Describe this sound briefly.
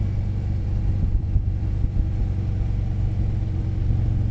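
Motorcycle engine running under way, a steady drone whose pitch drops and rises several times as the throttle is eased and opened again, with wind rush over the bike.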